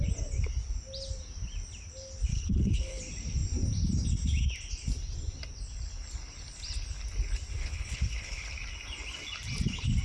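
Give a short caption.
Riverside ambience: many birds chirping over a steady, high insect drone.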